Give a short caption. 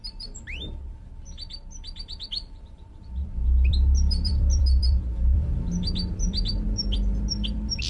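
Goldfinch × canary hybrid (mule) singing: fast, high twittering broken by three loud stretches of rapid trilling.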